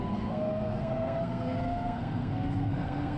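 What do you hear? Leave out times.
Keio 8000-series electric train's VVVF inverter and traction motors heard aboard a motor car, with several whining tones rising slowly and jumping in steps over a low rumble as the train accelerates.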